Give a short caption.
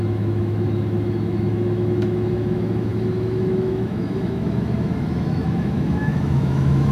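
Boeing 767-400ER's GE CF6-80C2 turbofan engines heard from the cabin over the wing, spooling up from idle to takeoff thrust.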